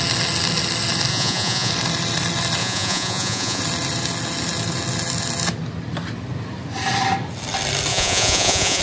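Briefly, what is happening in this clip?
Electric arc welding on a steel tractor wheel rim.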